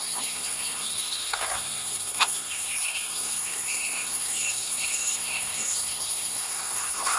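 Crickets chirring steadily at a high pitch, with a few brief faint bird chirps and clicks. Near the end a rooster starts to crow.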